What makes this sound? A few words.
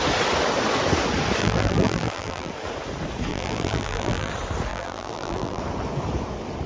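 ocean waves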